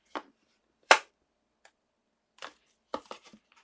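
Snap-lock plastic storage container being closed: the lid pressed on and its plastic latches clicking shut. Several separate sharp plastic clicks, the loudest about a second in and a quick cluster near the end.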